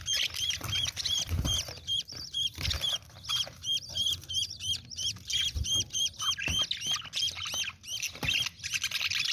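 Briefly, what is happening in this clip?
Budgerigar chick begging with rapid, high-pitched chirps while the hen feeds it beak to beak.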